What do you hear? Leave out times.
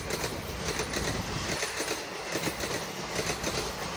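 Coaches of an Indian Railways express train running past at speed.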